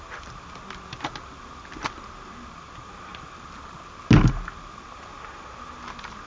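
A bottle set down on a wooden step with one loud thump about four seconds in, after a few faint wet clicks from slimy hands handling it.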